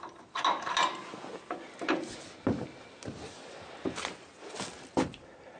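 Hydraulic top-link cylinder being fitted to a tractor's hitch bracket: scattered, irregular metal knocks and clanks as the parts are handled into place.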